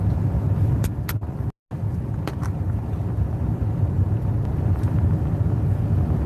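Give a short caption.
Steady low rumble inside a car's cabin, with scattered sharp clicks and knocks from the phone being handled.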